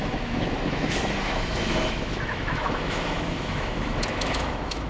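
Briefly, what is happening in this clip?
Steady rumble of riding a bicycle, with wind buffeting the action-camera microphone and tyres rolling on the road.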